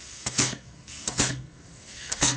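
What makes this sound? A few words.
air valve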